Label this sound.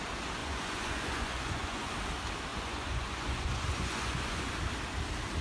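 ocean waves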